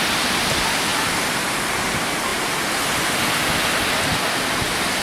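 Steady rush of small waves breaking on a sandy beach, an even noise without pauses.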